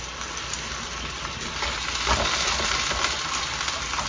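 Frozen broccoli sizzling in a frying pan, the liquid from the frozen vegetables cooking off with a steady hiss. It gets a little louder a bit after two seconds in as the broccoli is stirred with cooking chopsticks, with small clicks against the pan.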